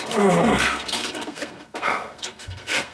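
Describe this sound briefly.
A man grunting and breathing hard with effort while lifting an anvil of about 117 kg.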